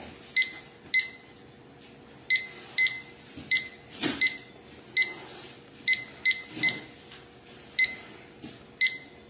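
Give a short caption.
DecorStar four-probe wireless meat thermometer receiver beeping at each button press as its settings are stepped through. About two dozen short, high beeps come singly or in quick pairs at uneven intervals, with a few faint clicks of handling.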